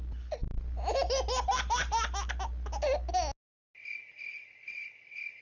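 Laughter in quick repeated bursts for about three and a half seconds, with a low hum under it. After a brief silence, a cricket chirps in a steady, high, regularly pulsing trill.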